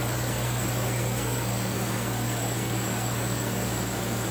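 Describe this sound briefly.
1998 Jeep Cherokee engine cold-started.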